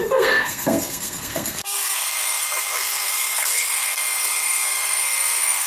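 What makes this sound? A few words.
vacuum cleaner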